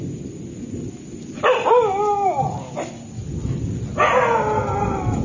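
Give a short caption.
A dog barking at a wild elephant. It gives a few long, drawn-out barks that fall in pitch.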